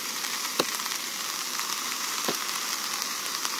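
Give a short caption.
Food sizzling steadily in a small pot on a backpacking gas stove, with scattered light clicks and taps as a knife slices food against a wooden log.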